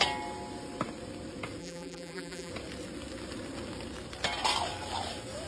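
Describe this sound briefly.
Fried rice being stir-fried in a large metal wok, with a steady sizzle underneath.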